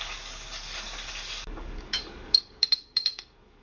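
Frying sizzle for about the first second and a half, then a metal spoon clinking against a glass jar half a dozen times in quick, sharp, ringing taps while scooping out minced garlic.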